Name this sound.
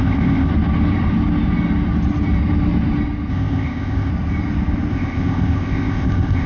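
train horn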